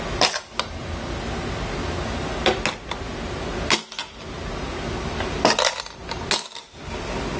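Master Lock 207D magnetic key case being pulled off and snapped back onto a steel refrigerator door, the magnet tugging it against the metal: a handful of sharp clacks spread over several seconds, some in quick pairs, with quiet handling in between.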